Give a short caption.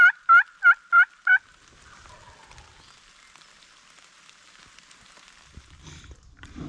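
Wild turkey calling.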